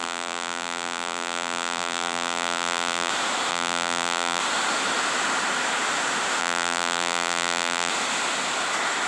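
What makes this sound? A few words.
rain on roof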